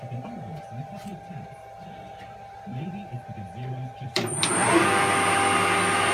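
Harrison M300 lathe started on its VFD: a click about four seconds in, then the motor and headstock run up to speed with a whine that rises briefly and settles into a steady running note, over a high steady whine.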